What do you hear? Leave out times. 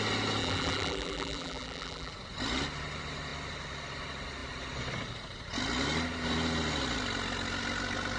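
Diesel farm tractor engines working hard under load, running at steady high revs with the pitch dropping and climbing again several times as the throttle is eased and opened while trying to pull out of deep mud.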